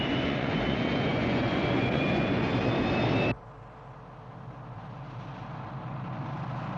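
Eagle spacecraft's rocket engines lifting off at full thrust: a loud rush with a thin rising whine. About three seconds in it cuts off suddenly to a quieter, steady engine rush that slowly swells.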